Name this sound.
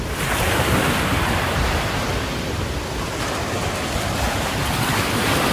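ocean waves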